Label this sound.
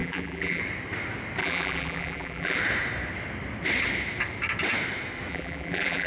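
hammer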